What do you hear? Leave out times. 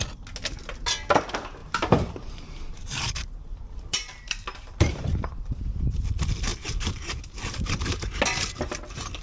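Loose old bricks and crumbling mortar being worked by hand: an irregular run of sharp clinks and knocks of brick on brick, with gritty scraping between them.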